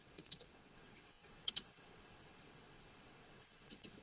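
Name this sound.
keyboard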